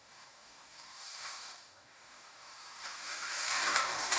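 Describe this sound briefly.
A corrugated culvert pipe being lowered into a dirt trench.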